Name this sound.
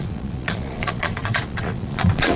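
clicking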